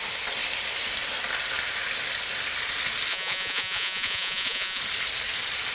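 NY strip steaks sizzling in hot olive oil in a frying pan, a steady hiss of searing meat.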